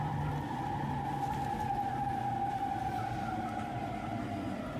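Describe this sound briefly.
Running sound inside an E231 series electric train with renewed traction equipment: the whine of the traction motors, several tones falling slowly in pitch as the train slows, over the low rumble of the running gear.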